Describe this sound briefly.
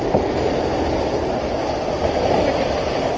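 Rushing, churning water swirling around a plastic kayak's hull, a steady wash of noise with no break.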